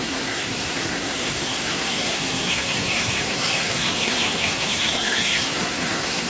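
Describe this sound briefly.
Background nature ambience.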